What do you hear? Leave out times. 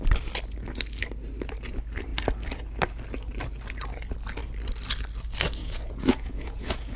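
A person biting and chewing close to the microphone, with many sharp wet clicks and smacks of mouth and food. The food is a soft biscuit, scrambled eggs and a hash brown. A faint steady low hum sits underneath.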